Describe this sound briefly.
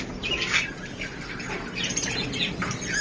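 Budgerigars chirping and chattering.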